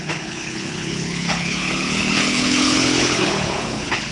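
A motor vehicle engine going past, rising in pitch and loudness to a peak about three seconds in, then falling away.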